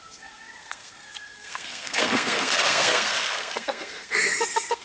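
Cast net splashing down onto pond water, with water sloshing as a man wades into the shallows. Near the end, a chicken clucking in a quick run of short calls.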